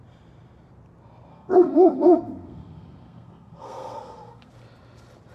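A dog barking three times in quick succession about one and a half seconds in, then a softer call about two seconds later.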